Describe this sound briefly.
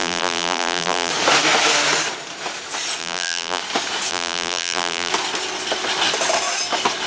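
Heavy freight wagons loaded with pig iron and iron ore rolling past close by, their steel wheels clacking rapidly over the rail joints, with a few brief wheel squeals.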